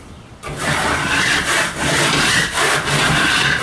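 Steel putty knife scraping water-softened texture off a drywall ceiling in repeated rasping strokes, starting about half a second in.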